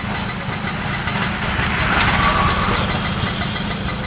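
Yamaha RX100's air-cooled two-stroke single-cylinder engine idling steadily with a fast, even pulse, a little louder about two seconds in.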